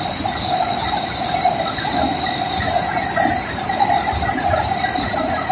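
Steady rush of floodwater pouring through a canal regulator, with a constant high chirring of insects over it.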